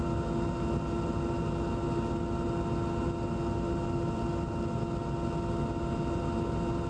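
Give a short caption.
Steady aircraft engine drone heard on board, a broad rush with a steady hum and several fixed whining tones.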